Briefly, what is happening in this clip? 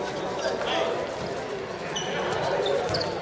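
A handball bouncing on a concrete court, with players and onlookers calling out over it.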